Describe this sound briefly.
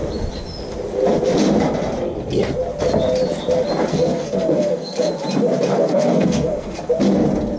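Knocks and scraping as a large live-edge redwood slab is slid off a trailer bed and lifted.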